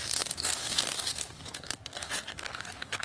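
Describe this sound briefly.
Rustling and crinkling of the thin fabric of a deflated Christmas inflatable being handled and unfolded by hand.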